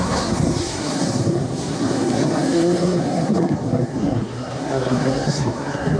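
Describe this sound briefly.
Several off-road racing motorcycles running at once, their engines revving up and down as they accelerate and turn through the course, the pitches overlapping and shifting.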